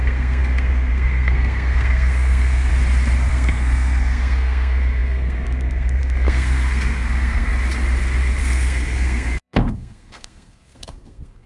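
Fishing boat's engine running steadily with a loud, deep hum. It cuts off suddenly about ten seconds in, leaving quieter knocks and clatter.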